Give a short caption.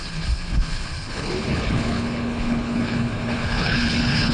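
Jet ski engine running under way: a steady drone with a high whine, broken several times by sharp bursts of splashing water.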